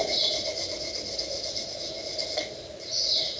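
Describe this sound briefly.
Pencil lead scratching over drawing paper in short, irregular shading strokes, faint.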